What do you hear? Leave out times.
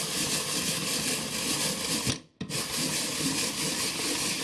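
Hand-cranked vegetable spiralizer cutting a raw sweet potato into spiral strands.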